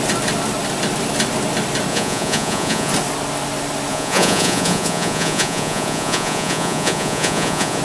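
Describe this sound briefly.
Small motors of a scratch-built model crane slewing and moving its boom: faint irregular ticking from an old printer paper-feed stepper motor.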